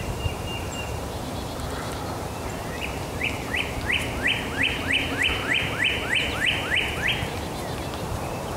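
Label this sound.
bird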